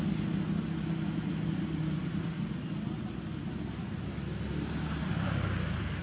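Steady low rumble of road traffic with indistinct voices in the background.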